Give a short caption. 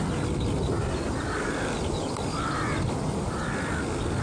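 Birds calling.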